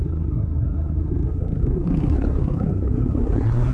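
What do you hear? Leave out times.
Honda X-ADV 750 parallel-twin engine under way on a gravel track, its revs rising and falling several times as the throttle opens and closes.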